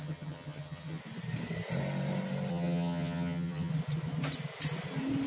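A vehicle engine running, louder from about one and a half seconds in, with a few sharp clicks in the second half.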